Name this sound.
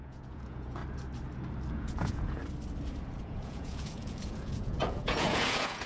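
chain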